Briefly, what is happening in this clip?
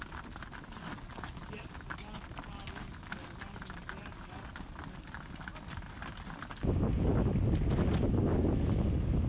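Wind buffeting the microphone of a camera on a moving bicycle.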